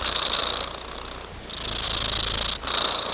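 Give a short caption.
Sleeping tabby-and-white cat purring.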